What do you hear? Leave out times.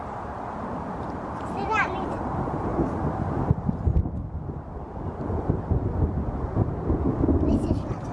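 Thunder rumbling.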